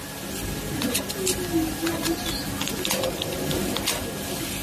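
Scattered sharp metal clicks and ticks of a small precision screwdriver and metal parts as a screw is worked out of an Okuma Epixor XT 20 spinning reel's body, with a dove cooing softly in the background.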